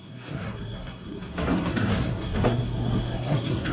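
Elevator doors and their door mechanism working as the doors slide open. The sound grows louder about one and a half seconds in and settles into a steady low mechanical hum.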